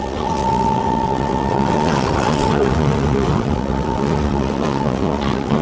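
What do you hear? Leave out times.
Kawasaki C151 metro train running between stations, heard from inside the carriage: a steady rumble of wheels on the track, with a low traction-motor whine that climbs slowly in pitch.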